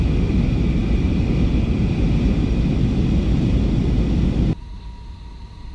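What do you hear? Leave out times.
Airliner cabin noise.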